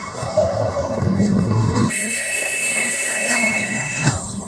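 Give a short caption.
Cabin sound of a Volvo B9TL double-decker bus on the move: diesel engine and drivetrain pulling, with a whine that rises in pitch as the bus gathers speed, easing off and picking up again several times through gear changes and slowing.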